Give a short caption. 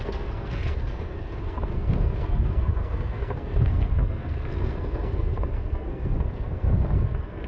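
Wind buffeting a helmet-mounted action camera's microphone while riding, over a low rumble from a treaded board tyre rolling on rough dirt and sand, with occasional small knocks from bumps.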